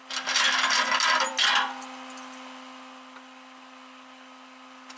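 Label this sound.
tie-down chain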